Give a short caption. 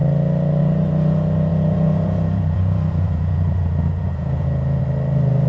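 2017 Yamaha MT-07's parallel-twin engine running through an Akrapovic titanium exhaust with the dB killer removed, riding along.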